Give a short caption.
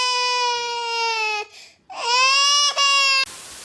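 A voice wailing in two long cries held on one steady pitch.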